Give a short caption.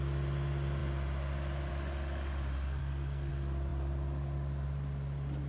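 Doosan DX85R-3 8.6-ton excavator's diesel engine running with a steady hum, with short changes as the hydraulics move the boom and bucket.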